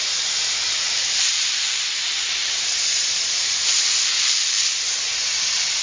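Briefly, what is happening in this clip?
C56 steam locomotive hissing loudly as it blows off steam.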